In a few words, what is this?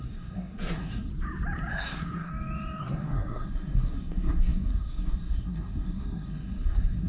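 rooster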